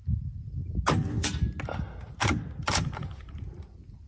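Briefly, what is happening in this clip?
Wind rumbling on the microphone.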